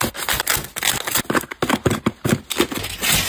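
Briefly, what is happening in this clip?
Handling of plastic-wrapped tissue and wet-wipe packs, crinkling and thudding as they are set down, with plastic storage drawers clicking and phone cases clacking into plastic bins. The sound is a close, busy run of crinkles, taps and knocks.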